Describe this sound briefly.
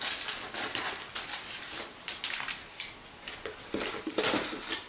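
Plastic packaging being handled: rustling and crinkling with scattered clicks.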